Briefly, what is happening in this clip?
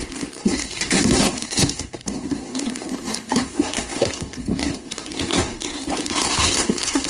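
Cardboard and plastic packaging handled by hand: packing tape torn from a cardboard carton, the flaps worked open, and plastic bags crinkling.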